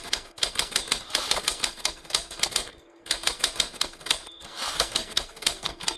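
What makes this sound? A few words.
typewriter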